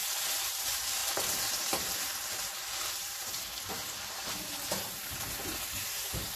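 Okra in masala sizzling in a nonstick frying pan with a steady hiss, a little water just added to the hot spices. It is being stirred, and the utensil scrapes and taps against the pan at irregular moments.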